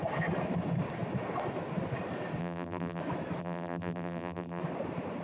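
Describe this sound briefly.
Empty steel coal cars of a freight train rolling past.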